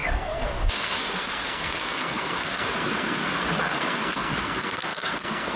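Campfire crackling and hissing under a bed of akul mud mussels roasting in their shells, starting about a second in, with a few sharp clicks.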